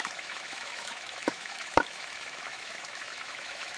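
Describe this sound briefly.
Wooden baton knocking on the spine of a Condor Hudson Bay knife, driving its blade down through a log to split it.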